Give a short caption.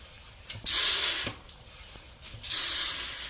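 Vacuum brake bleeder hissing in three short bursts, evenly spaced, as it draws brake fluid and air out through the open caliper bleeder valve.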